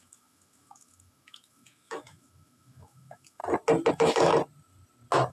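A quick run of four or five light knocks about three and a half seconds in and two more near the end, as a plastic spatula strikes the pan while stirring. Before the knocks there is near silence.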